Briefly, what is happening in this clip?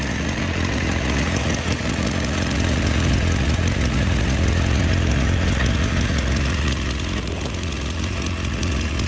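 Kawasaki ZXR400's 400 cc inline-four engine starting hot on the first press of the starter and running at a steady idle.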